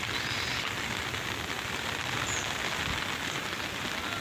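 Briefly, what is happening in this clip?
Steady rain falling on the surface of a flooded pond, an even hiss.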